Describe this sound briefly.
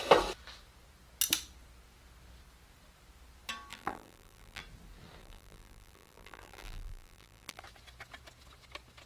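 Sheet-metal parts and small hardware of a vintage popcorn maker being handled and refitted.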